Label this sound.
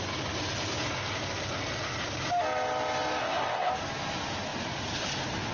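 freight train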